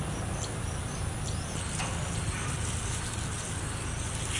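Crickets chirping steadily, a high continuous trill whose pattern shifts about two seconds in, over a low steady hum.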